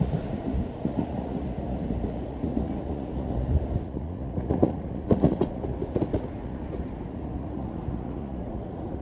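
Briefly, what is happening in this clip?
A train passing close over the level crossing.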